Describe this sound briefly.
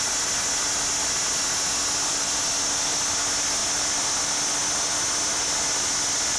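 Small bench drill press running steadily and loud, with a high whine, as it bores the pilot holes in a plastic kettle base out to a larger size.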